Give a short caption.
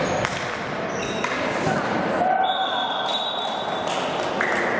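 Indoor field hockey game in a reverberant sports hall: repeated sharp knocks of hockey sticks striking the ball on the wooden floor, with players' voices calling out.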